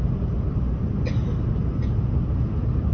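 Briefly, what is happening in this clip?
Steady low rumble of a Renfe Class S120 high-speed train running, with a few faint clicks.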